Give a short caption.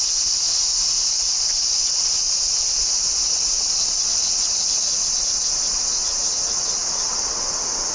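Cicadas shrilling in a dense, steady, high-pitched chorus.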